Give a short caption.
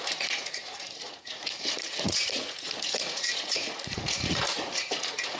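Wooden spatula stirring roasted gram, peanuts and curry leaves in ghee in a stainless steel pan: the dry lentils rattle and scrape against the metal in several slow strokes, over a constant light crackling of the frying.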